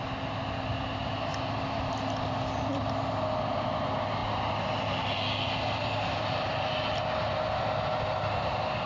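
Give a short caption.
Diesel engines of a New Holland combine harvester and a John Deere tractor running steadily at harvesting work.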